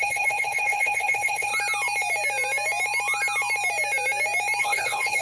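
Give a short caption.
A Midland NOAA weather alert radio sounding an alert for a severe thunderstorm warning. First a single steady tone.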